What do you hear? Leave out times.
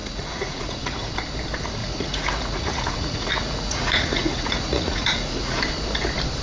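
A person biting into and chewing a chicken burger sandwich: irregular small wet clicks and smacks of chewing, slowly getting louder.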